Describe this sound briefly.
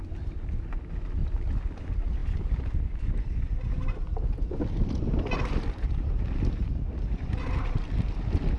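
Wind buffeting an action camera's microphone over the rumble and rattle of mountain-bike tyres and frames on a dirt trail, with scattered clicks and clatters.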